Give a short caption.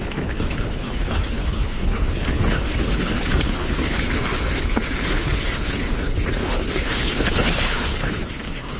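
Wind buffeting the microphone over the low rumble of a Polygon D6 mountain bike rolling along a dirt trail.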